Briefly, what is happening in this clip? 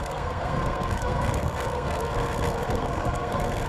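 Wind rushing over a bike-mounted camera's microphone and road-bike tyres humming on asphalt at about 40 km/h, a steady unbroken noise with a low rumble under it.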